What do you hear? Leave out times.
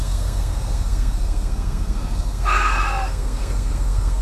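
Volvo semi-truck's diesel engine rumbling low and steady inside the cab as the truck creeps across a muddy lot, with a few brief squeaks and hisses over it.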